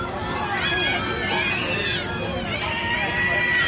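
Several high-pitched voices cheering and calling out together at a softball game, swelling up just under a second in and carrying on, over a faint steady hum.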